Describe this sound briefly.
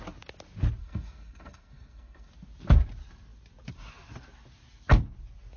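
Car doors being shut as people get into a car: a few smaller knocks and bumps.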